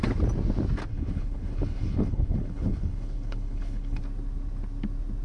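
Strong wind buffeting the microphone in gusts, a heavy low rumble. It cuts off abruptly near the end.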